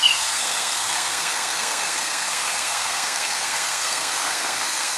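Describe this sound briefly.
Red-billed leiothrix singing: a few faint notes early on.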